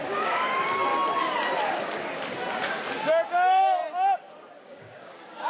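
Spectators in a gym shouting and cheering, many voices at once, then one voice yelling a few short loud shouts about halfway through; after that the noise drops to a low murmur until another shout near the end.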